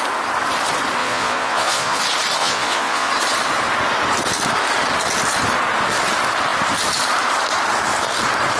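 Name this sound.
footsteps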